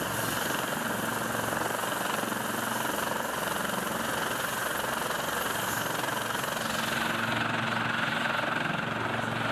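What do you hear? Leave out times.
Helicopter running on deck with its rotor turning: a steady rush of rotor and turbine noise with a constant low tone.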